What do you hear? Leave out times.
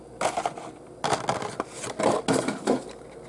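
Carded Matchbox die-cast packaging being handled: the cardboard backing and plastic blister crackle and scrape in several short bursts.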